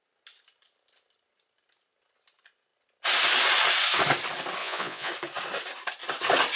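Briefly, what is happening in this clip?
Plastic air-pillow packing crinkling and rustling as it is handled and pulled out of a cardboard box.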